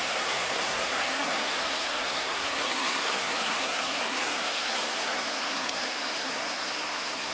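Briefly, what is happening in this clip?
Multi-trailer road train's wheels rolling through shallow floodwater over the road, a steady rush of splashing water with the truck's diesel engine running underneath.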